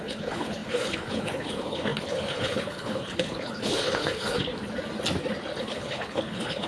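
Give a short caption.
Close-up eating sounds: fingers scooping rice off a banana leaf, chewing with wet, smacking mouth clicks scattered throughout, over a steady rushing background hiss.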